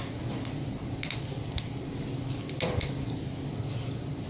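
Knife blade clicking and scraping against the stainless steel caseback of a 1960s Seiko Sportsmatic 5 as it is pried at to open the watch. A handful of sharp metallic clicks, the loudest a close pair about two and a half seconds in.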